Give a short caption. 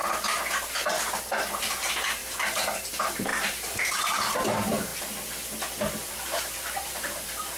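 Irregular knocks and clinks of kitchen utensils and dishes, with a wooden rolling pin bumping on a floured wooden table as pie-crust dough is rolled out.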